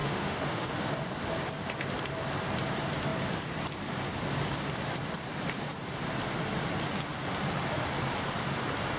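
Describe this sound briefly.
Water pouring and splashing off a giant overshot steel waterwheel as it turns: a steady, rain-like rush.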